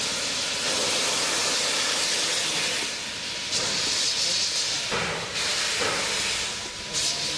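W class steam locomotive W934 moving slowly with steam blowing from its open cylinder drain cocks: a loud, continuous hiss that dips and surges again several times.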